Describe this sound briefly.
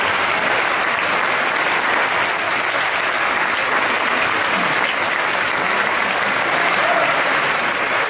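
Large theatre audience applauding: dense, steady clapping that holds at an even level throughout.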